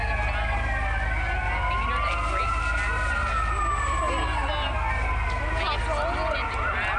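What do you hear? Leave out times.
Several emergency-vehicle sirens sounding at once in overlapping slow rising-and-falling wails.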